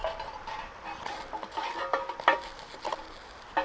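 Metal tongs scraping and clicking against a stainless steel mess tin as a bannock is turned while dry-frying, with a few sharp clicks.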